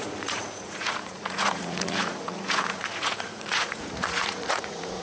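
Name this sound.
footsteps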